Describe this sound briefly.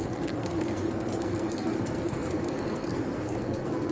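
Steady hum of an underground pedestrian passage while walking through it, with faint scattered clicks and jingling on top.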